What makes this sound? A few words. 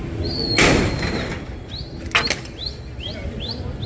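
bird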